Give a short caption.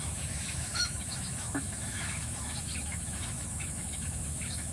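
A few short honking calls from wading birds over a steady low rumble.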